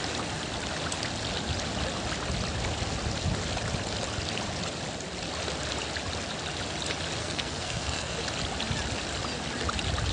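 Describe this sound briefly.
Steady rushing and rippling of a wide, shallow river current.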